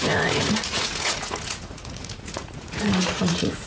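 Small plastic bags of diamond-painting drills crinkling as they are handled and sorted. A brief voice comes in near the start and again about three seconds in.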